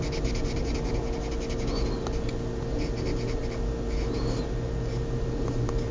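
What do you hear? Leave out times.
Colored pencil scratching back and forth on paper as it shades.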